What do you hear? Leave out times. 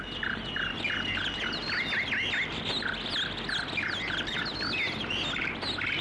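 Birds chirping: many short, quick notes overlapping one another.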